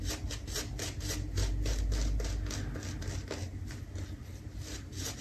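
Shaving brush working soap lather onto the face and beard, faint quick scratchy strokes at about five a second.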